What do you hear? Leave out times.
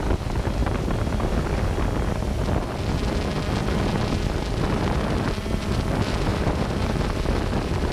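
Quadcopter drone's electric motors and propellers buzzing close to the camera mounted on it, with wind noise on the microphone.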